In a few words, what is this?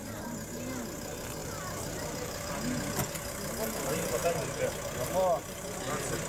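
vehicle engine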